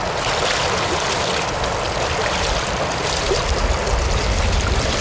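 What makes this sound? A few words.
river water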